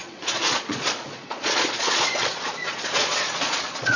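Paws and claws of a cat and a Shiba puppy scuffling and clicking on a wooden floor: a busy run of short, irregular taps and scrapes.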